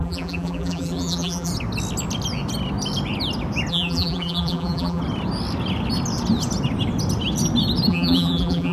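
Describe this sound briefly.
Eurasian blackcap singing: phrase after phrase of quick warbling, with short pauses between them, over a steady low rumble.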